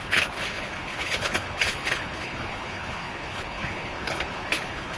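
Small plastic instant-noodle seasoning sachets being torn open and squeezed by hand: a scatter of short, sharp crinkles and ticks over a steady background hiss.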